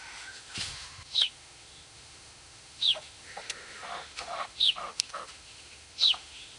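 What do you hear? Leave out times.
Chickens clucking.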